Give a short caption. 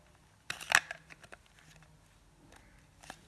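Handling noise from the opened plastic case of a battery internal resistance tester being turned over in the hands: scattered light clicks and knocks.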